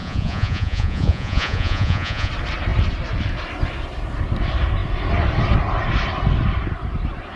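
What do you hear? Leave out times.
Gas turbine of a King Cat radio-controlled jet in flight: a loud jet rush and whine that swells and fades, its pitch rising and falling as the plane makes passes.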